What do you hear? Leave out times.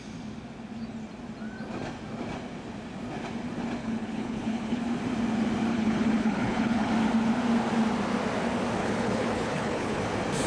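SEPTA Silverliner IV electric multiple-unit commuter train pulling in along the platform and slowing to a stop.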